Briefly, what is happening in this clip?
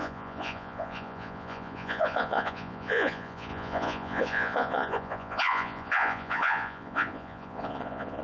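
Short, sharp bark-like yips and calls, coming in quick clusters with short pauses between.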